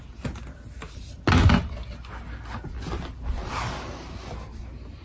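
A loud hard thunk, a quick double knock, about one and a half seconds in as hard plastic parts of the spot cleaner and its solution bottle are handled, then faint rustling. The cleaner's motor is not running.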